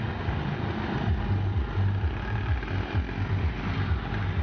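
Engines of several auto-rickshaws running as they drive past one after another, a steady engine noise with an uneven low pulsing.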